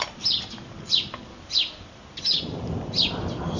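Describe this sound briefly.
A bird calling steadily.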